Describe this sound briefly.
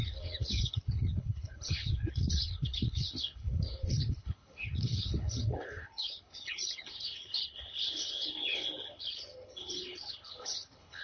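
Small birds chirping in many quick, short high notes.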